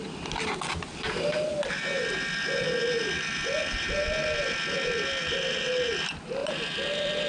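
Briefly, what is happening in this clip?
Skywatcher auto focuser's small electric motor running, turning the telescope's focuser.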